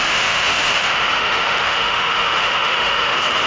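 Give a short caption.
Off-road motorcycle engine heard from an onboard camera, revving up hard.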